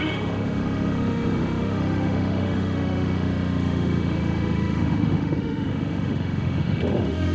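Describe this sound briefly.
Motorcycle engine running steadily at riding speed, with wind rushing over the microphone.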